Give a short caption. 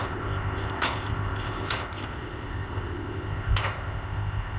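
A hand tool working the wire mesh on the wooden frame of a rabbit tractor.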